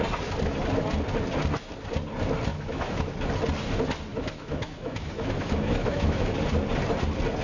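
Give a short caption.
Large antique stationary gas engine running, a loud continuous mechanical clatter and exhaust.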